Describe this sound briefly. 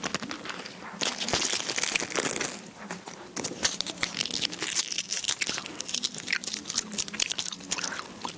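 Gum being chewed up close: rapid wet clicks and crackles of the mouth working the gum.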